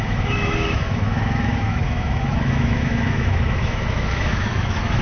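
Auto-rickshaw's small engine running steadily under way, heard from inside the open cabin along with road noise.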